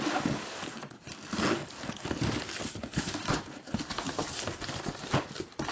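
Packing tape being torn off a cardboard box and the cardboard flaps pulled open: a run of rasping tearing and crinkling, with cardboard scraping and rustling.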